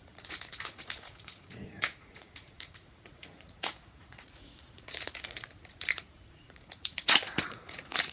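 Shiny plastic wrapper of a Pokémon card booster pack crinkling as it is handled and torn open by hand, in quick irregular crackles, with the loudest burst of crinkling and tearing near the end.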